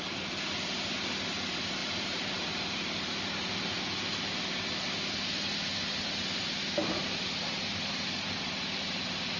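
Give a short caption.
Sawmill machinery running: a Kikukawa twin band saw and its roller conveyors make a loud, steady din.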